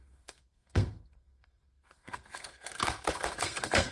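A cordless soldering iron set down on a workbench with a single thunk about a second in, then a stiff plastic clamshell blister pack crackling and clattering as it is picked up and turned over.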